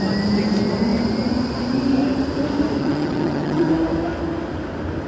Soundscapes > Urban
Sound of tram moving near a stop in Tampere. Recorded with Apple iPhone 15.
streetcar, tram, transport